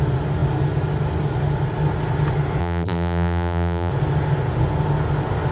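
Hot-air rework gun blowing steadily, its fan giving a low, even hum, while it melts hot glue around a detector's speaker wiring. A single short click comes about two and a half seconds in.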